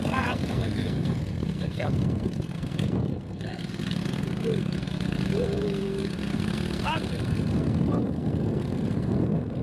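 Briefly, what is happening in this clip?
A motorcycle engine runs steadily at riding speed, a low hum under rough, gusty wind noise on the phone's microphone.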